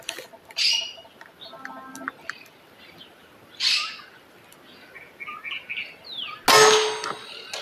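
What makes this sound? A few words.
air rifle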